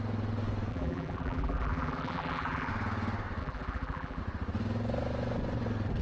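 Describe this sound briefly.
ATV engine running while the quad is ridden, its note rising and dropping as the speed changes.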